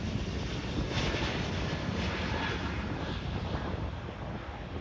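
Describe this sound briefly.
Airbus A320-family jet airliner at takeoff power, its engines rumbling as it runs down the runway and lifts off.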